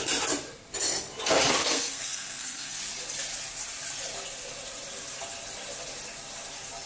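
Water being poured into a cooking pot in three short splashing bursts, followed by a steady soft hiss from the stove.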